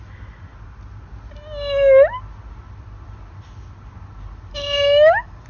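An infant cooing twice, two short drawn-out vowel sounds that each rise in pitch at the end.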